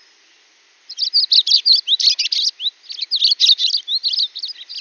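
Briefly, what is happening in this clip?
A songbird singing phrase after phrase of quick, high twittering notes.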